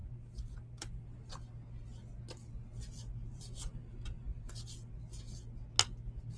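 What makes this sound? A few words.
trading cards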